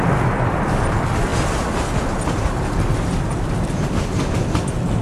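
Airliner cabin noise in turbulence: a steady, heavy rumble of airflow and engines, with the cabin fittings rattling and knocking in quick irregular clicks.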